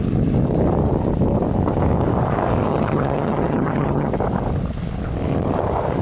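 Wind buffeting the microphone, a loud, gusty rumbling noise that eases a little about four and a half seconds in.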